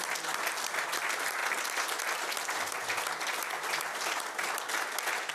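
A roomful of people applauding steadily, many hands clapping at once: a standing ovation at the end of a talk.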